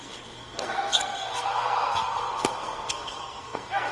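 Tennis ball bouncing a few times on an indoor hard court, each bounce a sharp, irregularly spaced pop, echoing in a large hall. A steadier background noise swells under the bounces from about a second in until near the end.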